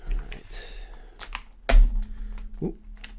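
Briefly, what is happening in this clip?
A hobby knife cutting and scraping along the edge of a cardboard mailer.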